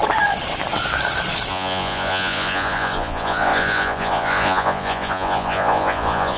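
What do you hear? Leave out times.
Chickens clucking in the background.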